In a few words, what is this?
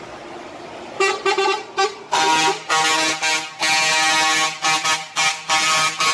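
truck horn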